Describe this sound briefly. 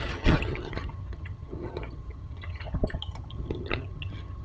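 Close-miked eating sounds.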